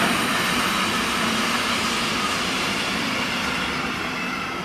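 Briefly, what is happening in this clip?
A freight train of container and tank wagons rolling past, steady wheel-on-rail noise with some high wheel squeal.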